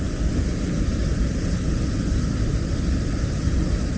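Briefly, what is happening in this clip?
A waterfall pouring into a rocky plunge pool: a steady, even rush of water with no break.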